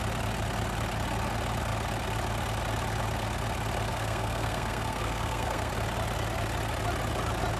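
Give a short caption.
Mahindra 575 DI tractor's four-cylinder diesel engine running steadily at low revs.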